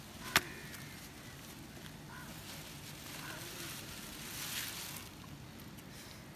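Steady low outdoor rumble of harbour background with faint distant voices, broken by one sharp knock just under half a second in.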